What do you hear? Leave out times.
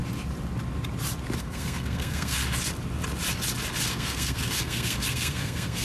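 Cardboard baseball cards being thumbed through by hand: a fairly faint, uneven run of quick flicks and rubs as card after card slides off the stack.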